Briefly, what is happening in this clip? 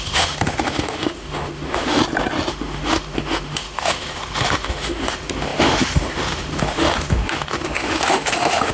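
Person biting and chewing a block of packed shaved ice: a steady stream of crunching and crackling.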